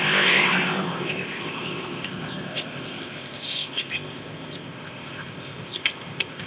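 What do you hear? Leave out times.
Sharp metal clinks of a socket tool on the bolts of a car's underbody splash shield, a handful spread out, over a steady low hum.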